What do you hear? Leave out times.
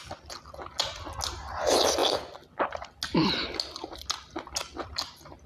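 Close-miked eating sounds of a person chewing barley dhido and chicken curry by hand: wet chewing and lip smacking.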